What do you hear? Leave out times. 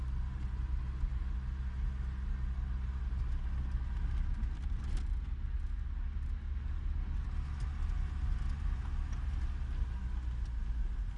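Vehicle engine running steadily while driving on a dirt road, heard from inside the cab as a low rumble with tyre noise and occasional short clicks and rattles.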